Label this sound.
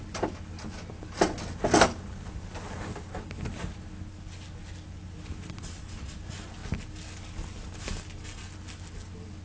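handling noise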